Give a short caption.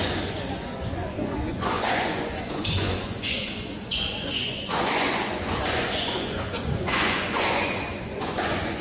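Squash rally.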